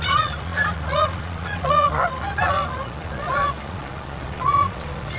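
Canada geese honking on the water: a string of short, overlapping honks, the loudest about halfway through and again near the end, over a steady low rumble.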